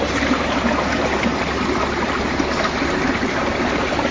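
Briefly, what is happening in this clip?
A stream flowing and trickling, a steady water sound with no change through the stretch.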